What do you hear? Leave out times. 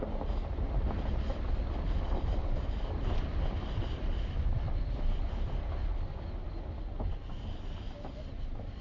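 Subaru XV driving on a rough mountain road: a steady low rumble of tyres and suspension, with irregular knocks and rattles over the bumps.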